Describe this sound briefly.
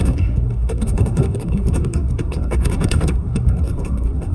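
Tip of a Dupli-Color touch-up paint pen dabbing and scraping along the curb-rashed edge of an alloy wheel rim: a faint, quick, irregular run of small scratchy ticks, a nails-on-a-chalkboard kind of sound.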